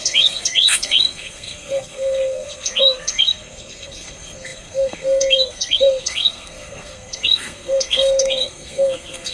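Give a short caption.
Several birds calling.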